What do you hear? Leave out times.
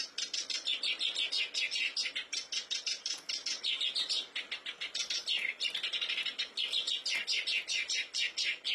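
Black-browed reed warbler (kerak basi alis hitam) singing.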